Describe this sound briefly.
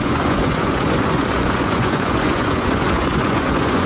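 Heavy rain falling, a dense steady patter.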